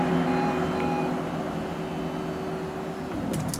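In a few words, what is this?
level crossing alarm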